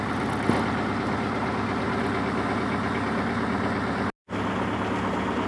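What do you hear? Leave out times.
A small boat's engine running steadily at low speed, a constant drone with a few short dropouts in the audio.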